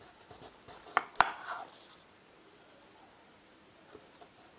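Kitchen knife cutting through a red onion onto a wooden chopping board: a few sharp knocks of the blade on the board, then a quiet pause, then a few lighter knocks near the end.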